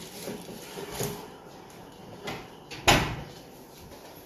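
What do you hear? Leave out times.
An oven door opening and a metal baking tray being taken out, heard as a few separate knocks and clunks.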